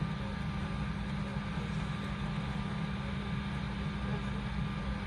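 Steady low rumble of cabin noise inside an Embraer E175 airliner taxiing, from its turbofan engines and air conditioning, with a faint steady tone above it.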